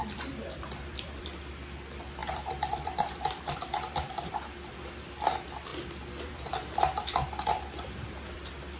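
Close-up eating sounds: chewing and mouth smacking with irregular small clicks and taps of fingers and food on plates.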